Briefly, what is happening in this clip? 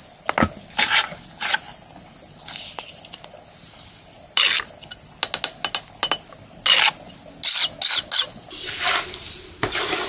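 Steel trowel and bricks being worked in cement mortar: short scrapes and knocks as bricks are set and tapped down.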